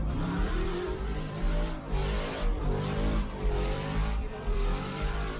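Pickup truck doing a burnout: the engine held at high revs while the rear tyres spin and squeal.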